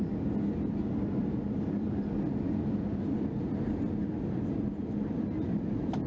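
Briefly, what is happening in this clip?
Steady cabin noise of an Airbus A320-214 on approach, heard from a seat over the wing: the low hum of its CFM56 engines and airflow.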